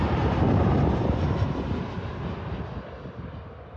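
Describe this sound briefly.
Boeing 737 jet airliner on final approach passing low overhead, its CFM56 turbofan engines at approach thrust.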